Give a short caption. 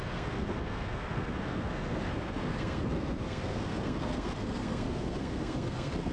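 A car pulling away from a standstill and driving on at road speed.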